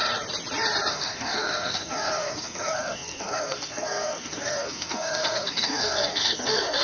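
White-breasted waterhen calling a croaking, repeated 'kru-ak', about two calls a second, each dropping slightly in pitch, over a steady high-pitched whine.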